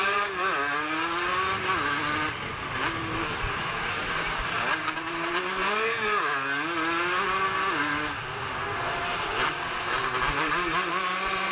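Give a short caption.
150cc racing motorcycle engine heard from onboard at full race pace. Its pitch climbs and drops again and again as the rider shifts gears and eases off for corners.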